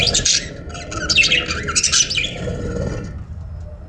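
Budgerigars chirping in quick bursts of high calls that stop a little after three seconds in, over a steady low hum.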